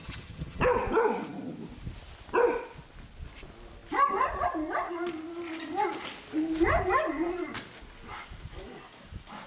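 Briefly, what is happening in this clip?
Caucasian Shepherd dogs barking.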